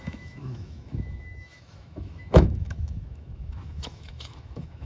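Door of a 2021 Toyota Tacoma pickup opened and slammed shut about two and a half seconds in: a single heavy thump that is the loudest sound, with a few smaller knocks and clicks around it over a steady low rumble.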